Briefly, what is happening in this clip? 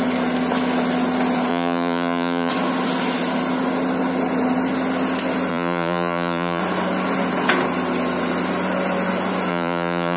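Komatsu PC200 hydraulic excavator's diesel engine and hydraulics running steadily under working load.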